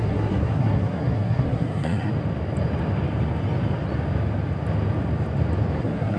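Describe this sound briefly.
Steady low rumble of ship engines from the passenger ship Kelud and a tugboat under way, with a faint steady high whine.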